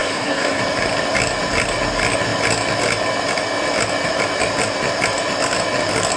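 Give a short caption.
Electric hand mixer running steadily with a whine, its twin beaters whipping chilled heavy cream up to soft peaks, with occasional sharp clicks.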